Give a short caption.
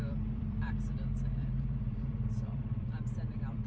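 Steady low drone of a heavy truck's engine and road noise heard inside the cab while cruising on the highway.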